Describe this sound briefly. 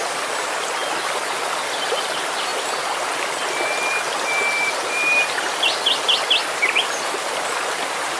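Shallow rocky stream flowing steadily over stones. Birds chirp a few times above it.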